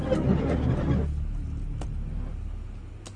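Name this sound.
rumble, keyboard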